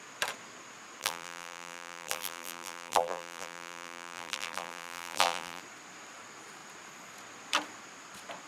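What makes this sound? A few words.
wood chopping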